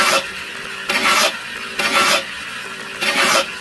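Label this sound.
scraping tool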